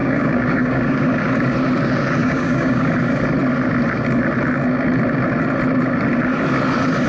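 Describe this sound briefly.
A small motor drones at a steady pitch.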